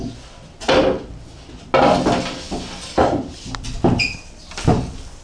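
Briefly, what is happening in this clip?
Flat-pack cabinet panels knocking and clattering as they are handled and laid on a tiled floor, a handful of sharp knocks.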